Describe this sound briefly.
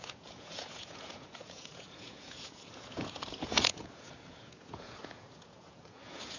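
Plastic bags rustling and crinkling as camping gear is rummaged through.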